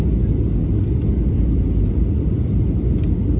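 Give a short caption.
Steady low rumble of an airliner's engines and rushing air heard inside the passenger cabin during the descent to land.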